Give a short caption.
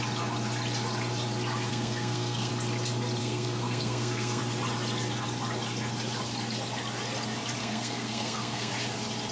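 Reef aquarium equipment running: a steady low hum from the pump, with water trickling and dripping.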